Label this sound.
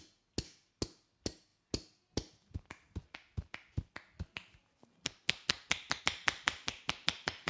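head massage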